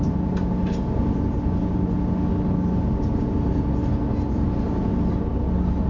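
SeaBus passenger ferry's engines and machinery droning steadily, a low rumble with a constant hum, with a couple of faint clicks about half a second in.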